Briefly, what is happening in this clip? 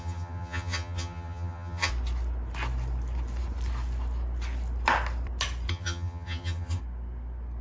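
Dishes and cutlery clinking and tapping now and then, with three louder, ringing clinks spread through the stretch, over a steady low hum.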